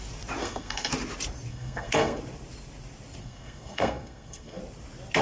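White rabbits shifting and hopping in a wire cage with a plastic slatted floor: soft clicks and rustles, then three sharp knocks roughly two seconds apart.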